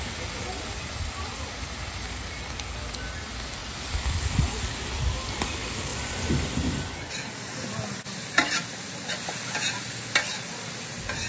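Sliced zucchini, squash, mushrooms and broccoli sizzling in oil and butter on a Blackstone flat-top griddle, a steady hiss. In the second half, several sharp clacks sound over the sizzle.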